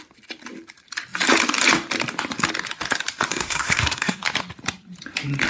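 Milka chocolate bar's purple outer wrapper and white inner wrapping being peeled open by hand, crinkling in irregular bursts that start about a second in.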